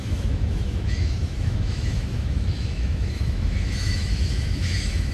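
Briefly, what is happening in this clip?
Manifest freight train cars rolling past with a steady, loud low rumble of wheels on rail.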